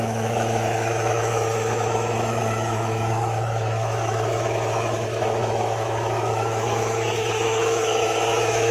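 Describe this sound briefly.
Portable pulse-jet thermal fogging machine running continuously as it sprays insecticide fog, a loud, steady low-pitched drone.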